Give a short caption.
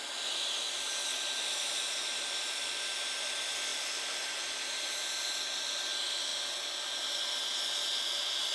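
Hot-air plastic welding gun blowing steadily: a constant hiss of hot air with a faint steady whine, as HDPE welding rod is melted and pressed into an inside corner seam of a plastic tank.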